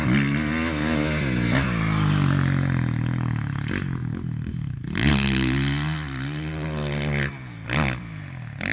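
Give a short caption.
Dirt bike engine revving up and falling back again and again as it is ridden around a dirt track through the gears.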